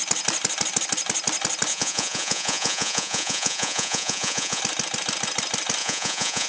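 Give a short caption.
Old cast-iron Briggs & Stratton single-cylinder four-stroke engine with a glass head, running on natural gas, its firing strokes coming in a rapid, even beat.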